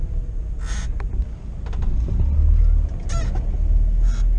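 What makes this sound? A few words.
van engine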